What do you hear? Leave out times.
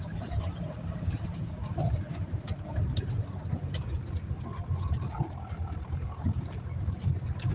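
Jeep engine running with a steady low rumble, heard from inside the cab, with frequent knocks and rattles as it bumps over a rough, rocky dirt track.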